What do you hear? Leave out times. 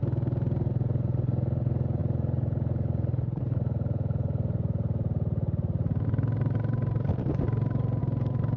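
Royal Enfield Classic 350's single-cylinder engine running steadily as the motorcycle rides a dirt trail.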